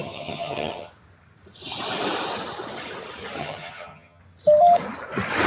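Sea waves washing onto a sandy beach: a soft rushing hiss that drops out twice. About five seconds in comes a short, louder pitched sound.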